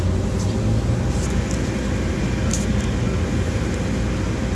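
Steady low rumble of an electric interurban railcar on the Norristown High Speed Line, with a constant hum over it and a few faint ticks.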